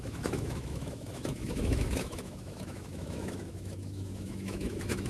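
Spotted doves cooing in an aviary, with scattered clicks and knocks throughout.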